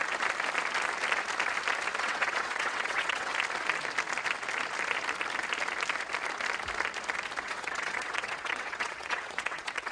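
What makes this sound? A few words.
applause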